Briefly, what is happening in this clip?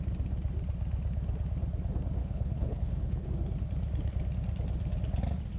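Harley-Davidson Road King's V-twin engine running at low revs with an even low pulsing as the bike rolls slowly across a paved lot.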